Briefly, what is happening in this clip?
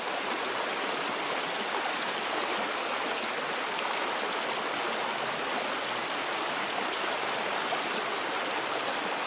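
Small rocky trout stream running over shallow riffles, a steady rush of water.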